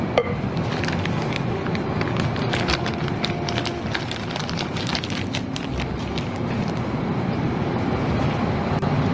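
Soft rustling of a plastic piping bag and scraping of a spatula as meringue is spooned into the bag, with scattered small crinkles over a steady background hiss.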